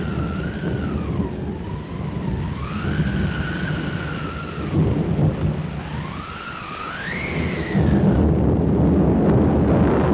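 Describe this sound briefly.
Storm effects for a hurricane: heavy wind and rain noise with a howling whistle that rises and falls in pitch.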